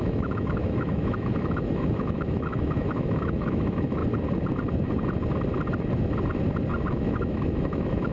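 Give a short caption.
Motorcycle on the move at a steady pace: engine and road noise, loud and unbroken throughout.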